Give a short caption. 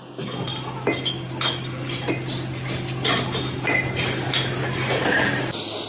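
Metal engine cylinder sleeves clinking and knocking against one another as they are handled and stacked, in many short irregular strikes. A low steady hum runs underneath.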